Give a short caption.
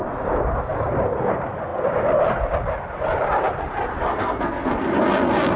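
CF-18 Hornet's twin General Electric F404 turbofan engines, a loud, rough jet noise as the fighter flies its display overhead.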